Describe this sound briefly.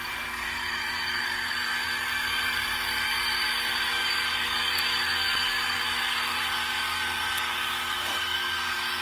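Several HO-scale diesel locomotives' sound decoders playing idling engine sounds together through their small speakers: a steady whirring hum with a thin high whine.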